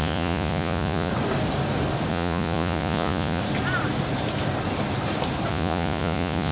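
Steady high-pitched drone of insects in the zoo's greenery, with a faint murmur of voices and a low hum underneath, and two brief high bird chirps about a second in.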